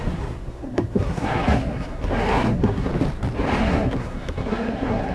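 Handling noise on a fishing kayak: rustling and bumps as gear and the boat are handled, with two sharp clicks about a second in.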